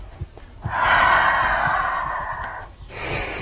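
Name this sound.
breathing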